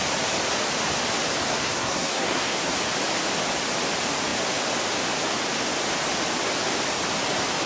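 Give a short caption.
Steady rush of the Blyde River's water pouring through rock potholes and over small falls in the gorge.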